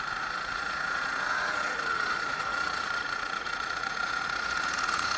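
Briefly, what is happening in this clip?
Small moped engines running steadily, a constant high engine whine over the hum of many bikes riding together.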